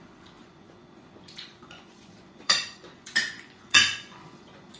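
Three sharp clinks of tableware, a little over half a second apart about halfway through, each ringing briefly.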